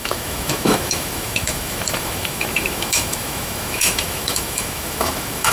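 Hand tools clicking and scraping against the metal of a drilled-out Defiant deadbolt cylinder as its anti-drill hard plate is worked loose. Faint, scattered sharp clicks, the loudest about four seconds in, with a short run of scraping clicks near the end.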